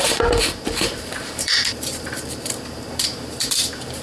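Plastic screw lid being twisted off a plastic supplement tub, and the tub handled: a run of sharp plastic clicks and knocks, the loudest in the first two seconds.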